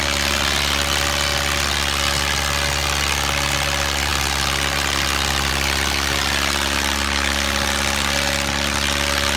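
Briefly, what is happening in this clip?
Diesel tractor engine running hard at steady revs while dragging a disc harrow through the soil.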